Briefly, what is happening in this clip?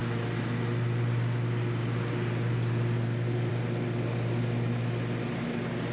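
Scag V-Ride stand-on mower's V-twin engine running steadily under way, a constant low engine hum with little change in speed.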